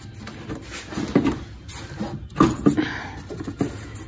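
Rubber air intake duct and its plastic housing being tugged on by hand to pull the duct off the throttle body: a few light knocks and rubbing, the sharpest knock near the middle.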